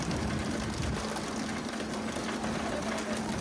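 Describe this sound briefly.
A boat engine running with a steady hum under a constant rush of water, with a few sharp knocks.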